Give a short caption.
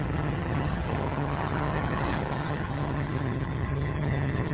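Semi truck's diesel engine running steadily with road noise while driving in traffic, heard from inside the cab as a loud, low drone.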